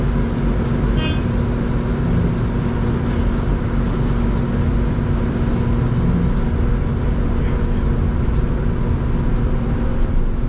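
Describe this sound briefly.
Inside a moving Irizar IE-TRAM battery-electric bus: steady road rumble and a constant hum from the drive.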